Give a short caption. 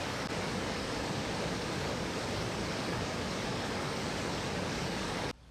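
Steady rush of water from a broad waterfall, an even full-range noise.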